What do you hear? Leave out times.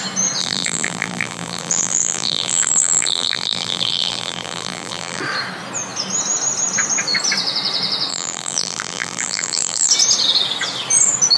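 A chorus of small songbirds: many overlapping high chirps, whistles and rapid trills, over a steady hiss of outdoor background noise.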